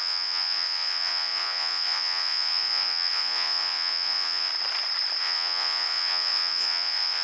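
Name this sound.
blowtorch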